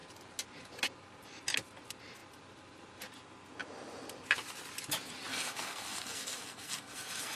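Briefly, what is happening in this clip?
Side cutters snipping and cracking apart the plastic casing of a small electrochemical carbon monoxide sensor cell, with a series of sharp clicks and small pieces clinking onto the work surface.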